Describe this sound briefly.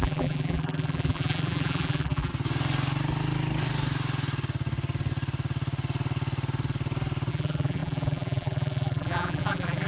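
Motorcycle engine running steadily at low speed, with people's voices over it.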